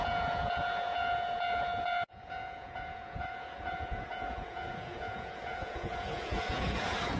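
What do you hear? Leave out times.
Electric train running on rails.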